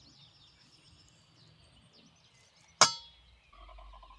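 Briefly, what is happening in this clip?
Small birds twittering throughout.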